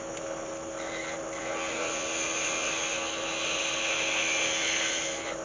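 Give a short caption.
Turning tool cutting a spinning Iroko spindle on a wood lathe: a scraping hiss in short strokes that stop and start.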